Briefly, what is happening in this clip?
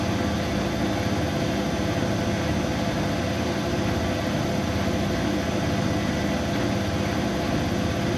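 Siemens Siwamat IQ 716 front-loading washing machine spinning its drum at a steady speed: an even motor hum and drum whir with a few steady tones, not changing in pitch or loudness.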